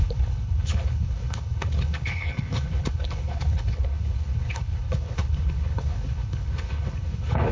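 A mustang's hooves stepping: light, irregular clip-clops over a low steady rumble, with one sharper knock near the end.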